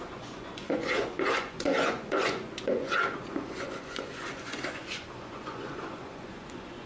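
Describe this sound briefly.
Metal spoon scraping and knocking thick cake batter out of a plastic mixing bowl into a metal cake pan.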